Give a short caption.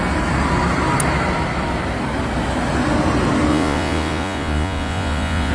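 A column of farm tractors driving past one after another on a wet road, diesel engines running and tyres hissing, the noise swelling and easing as each one passes.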